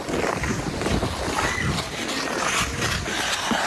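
Ice skate blades gliding and scraping on rink ice: a steady rough hiss broken by many short scrapes, over a low rumble.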